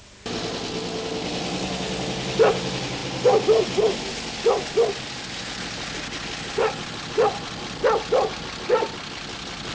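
A dog barking about a dozen times in small groups over the steady low running of an old car's engine as the car drives slowly up. The engine sound starts suddenly about half a second in.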